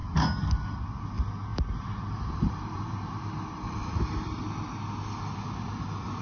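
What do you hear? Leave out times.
Heavy diesel engines of a Case IH 620 Quadtrac tractor and a John Deere 200C LC excavator running steadily under load while the tractor pulls a dirt scraper as it fills.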